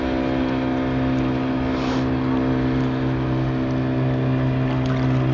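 Motorboat engine running with a steady, even drone that holds one pitch throughout.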